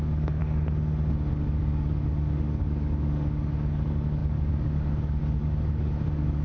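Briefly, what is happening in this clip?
Steady drone of a Piper PA-28-161 Warrior's four-cylinder Lycoming engine and propeller in flight, heard inside the cabin.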